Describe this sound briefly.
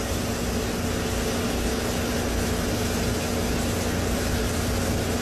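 Steady low rumble and hiss of outdoor background noise with a faint constant hum, without distinct events.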